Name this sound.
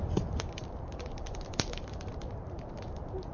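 campfire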